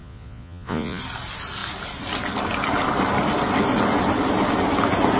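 A basket of raw French fries drops into hot oil in a propane deep fryer: about a second in, the oil breaks into a sudden sizzling and bubbling that grows steadily louder. The fryer is loaded with too much oil or too many fries, which the cook judges left the oil close to overflowing.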